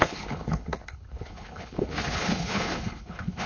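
A metal wheelbarrow being tipped up, with a sharp knock at the start and a few clunks. From about one and a half seconds in, a load of soil slides out of the tray and pours onto the ground with a rushing, crumbling noise that lasts about a second.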